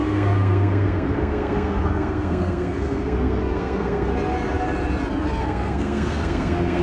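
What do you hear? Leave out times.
A pack of Lightning sprint cars, mini sprint cars with motorcycle engines, racing on a dirt oval. The engines run loud and steady, their pitch rising and falling in long sweeps as the cars work the turns and straights.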